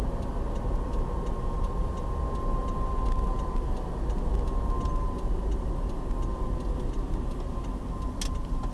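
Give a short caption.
Car driving, heard from inside the cabin.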